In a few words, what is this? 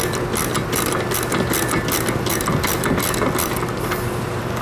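ratchet wrench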